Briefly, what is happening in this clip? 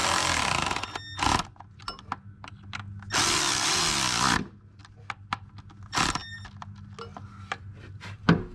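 Handheld power tool running bolts down in three bursts, a long one and a short one after the first, its motor pitch wavering as it runs.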